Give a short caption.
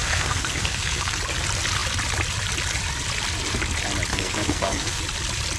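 Water pouring and splashing out of a 20-litre plastic water-jug fish trap as it is lifted from the water and drains through its funnel openings.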